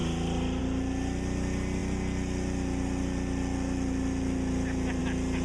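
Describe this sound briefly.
A mud-bogging pickup truck's engine running at steady revs, its pitch wavering slightly, while the truck sits stuck to its axles in deep mud.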